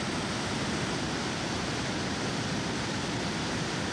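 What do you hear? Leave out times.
Kiutaköngäs rapids and waterfall on the Oulanka River: fast water rushing, loud and steady with no let-up.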